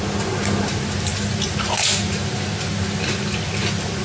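A single sharp crunch about two seconds in as a thin, crispy pizza crust is bitten, with a few faint ticks of handling and chewing around it over a low steady room hum.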